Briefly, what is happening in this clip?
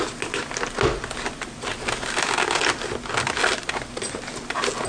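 Hands working a motorcycle helmet's cheek pad and fabric liner into place: irregular rustling and crinkling of padding.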